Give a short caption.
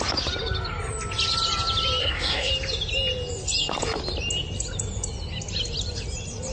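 Birds chirping and singing throughout.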